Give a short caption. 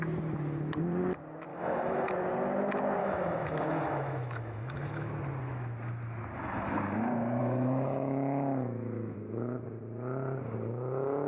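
Rally car engines on a gravel special stage, revving hard and dropping back between gear changes as the cars go by. The sound swells and fades several times, with a few short sharp clicks.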